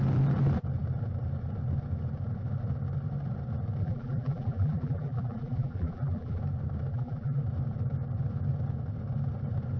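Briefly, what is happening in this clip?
Mercury 150 Pro XS outboard running steadily as the aluminum boat cruises, a steady low hum under wind and water rush.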